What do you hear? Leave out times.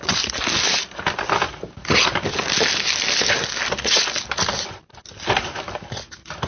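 Loud, close rustling and crinkling with irregular crackles, stopping and starting in short bursts.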